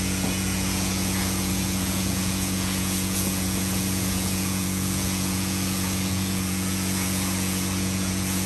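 Steady, unchanging machine hum at one fixed low pitch, like a motor running off to the side.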